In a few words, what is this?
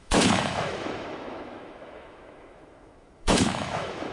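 rifle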